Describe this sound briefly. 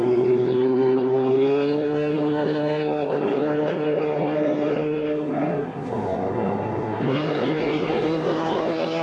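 Supercharged engines of hot rod V-drive flat-bottom boats running hard across the water.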